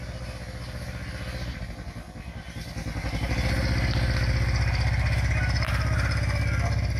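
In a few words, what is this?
motorcycle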